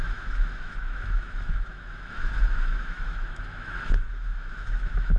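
Downhill mountain bike ridden fast over rough dirt and rocks, heard from a helmet-mounted camera: heavy wind buffeting on the microphone and the bike rattling over the trail, under a steady high buzz. A sharp knock about four seconds in, as the bike hits a rock or bump.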